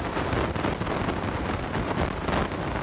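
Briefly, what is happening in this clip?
Imbera glass-door beverage cooler's refrigeration unit, compressor and condenser fan, running as a steady, dense, low noise with no clear tone.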